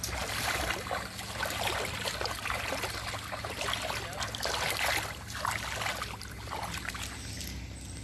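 Water lapping and splashing in uneven small bursts, over a steady low hum.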